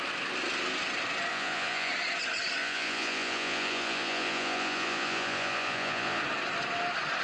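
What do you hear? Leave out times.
Race go-kart's motor heard from on board, its pitch rising and falling again and again as it speeds up on the straights and slows into the corners, over steady wind and tyre noise.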